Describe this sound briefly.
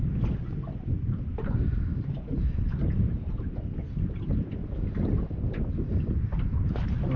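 Wind buffeting the microphone in uneven gusts, with water lapping at a small aluminium boat's hull.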